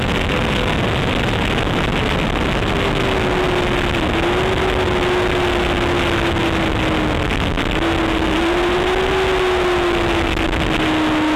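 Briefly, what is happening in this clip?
Honda sport bike's engine heard from onboard, its note rising and falling with the throttle, with a few quick sharp dips and jumps in pitch at gear changes. Heavy, steady wind rush on the microphone runs under it.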